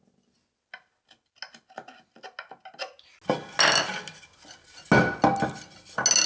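A few light clicks from a chisel paring at the baseline of a mahogany dovetail, then clattering knocks and clinks as chisels and the board are set down and handled on a wooden workbench, with one sharp knock about five seconds in.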